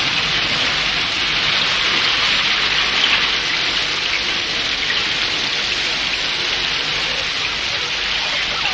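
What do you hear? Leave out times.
Heavy rainstorm: steady pouring rain.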